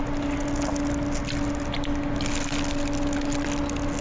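Mouth sounds of eating a sticky, sauce-glazed yangnyeom fried chicken drumstick: wet chewing and bites into the meat, loudest about one and a half seconds in. A steady low hum sits underneath.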